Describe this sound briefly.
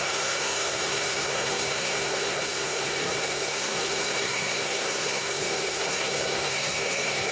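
Power tool running steadily while cutting along a scored line in the wood.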